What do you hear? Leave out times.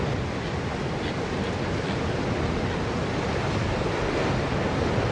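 Ocean surf breaking and washing over shoreline rocks, a steady rush of noise, with wind buffeting the microphone.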